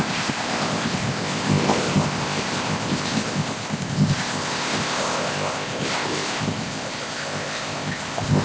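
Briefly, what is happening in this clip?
Small sea waves lapping on a pebbly beach, with wind buffeting the microphone.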